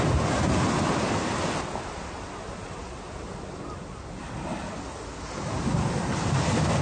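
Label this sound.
ocean waves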